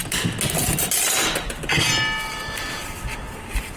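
Steel clutch plates and drum parts of a 6R80 automatic transmission clinking and clattering as they are handled, with one louder metallic clang about two seconds in that rings on briefly before fading.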